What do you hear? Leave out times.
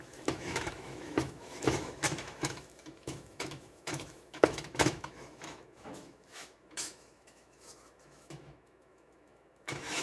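Wooden spoon beating a thick dough of flour, chicken broth, butter and eggs in a stainless steel pot.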